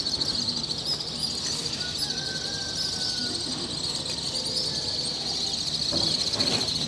Fès El Bali, Fès, Maroc - Swallows of Fes
Hundreds of swallows nest in the ancient walls of the Medina
They wake you up at dawn
Recorded on a rooftop, with a Zoom H2